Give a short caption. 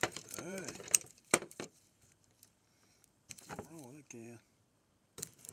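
Manual hand-crank can opener cutting around the rim of a steel food can: a long run of small, uneven clicks as the crank is turned.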